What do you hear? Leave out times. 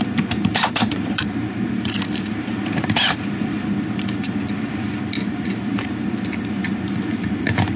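Small metal screws clicking and rattling against the plastic housing of a Dyson DC25 cyclone assembly as they are picked up and set into its screw holes, in a few short bursts of clicks.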